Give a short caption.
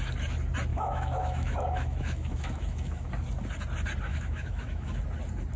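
Dogs panting hard during rough play.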